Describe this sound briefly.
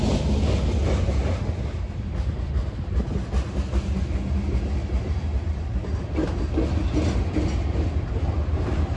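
Westbound Norfolk Southern diesel freight train passing close by.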